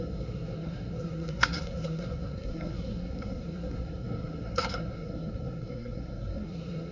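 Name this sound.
trolling motor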